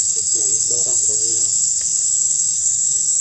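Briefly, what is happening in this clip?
Steady, high-pitched chorus of insects droning without a break.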